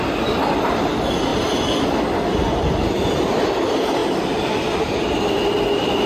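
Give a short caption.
New York City subway train entering an underground station and rolling past along the platform: a steady rumble of wheels on the rails.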